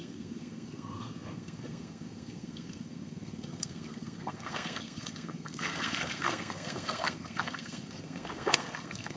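Shallow muddy water sloshing and splashing as a person wades and works a woven bamboo basket through a flooded rice field, in irregular bursts that grow busier over the second half, with a sharp splash or knock near the end. A steady low rumble lies underneath.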